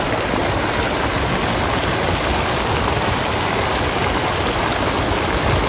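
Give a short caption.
Many small fountain jets arcing and splashing steadily into a shallow pool.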